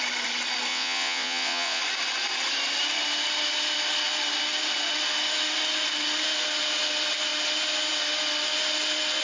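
Countertop blender running at full speed, whirring steadily as it purées fresh fruit into juice. Its motor pitch steps up slightly about two and a half seconds in, then holds.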